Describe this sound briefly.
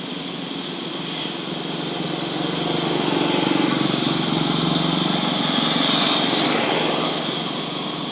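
Passing road vehicles.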